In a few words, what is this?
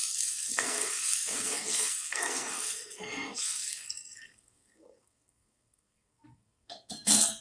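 water in hot oil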